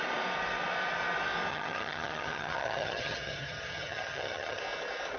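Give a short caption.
Steady whine of a radio-controlled model truck's electric motors and hydraulic pump as its arm-mounted brush attachment works against a wall.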